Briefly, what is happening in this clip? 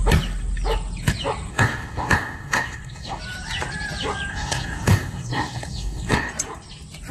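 Sharp, irregular cracks and taps as raw crabs are broken apart by hand on a wet wooden cutting board, with birds calling now and then in the background.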